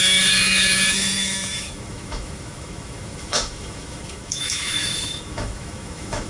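Small electric motor of a Duracell drumming bunny's gear mechanism running with a steady buzzing whine, which stops about one and a half seconds in. A single sharp click and a brief rustle of handling follow.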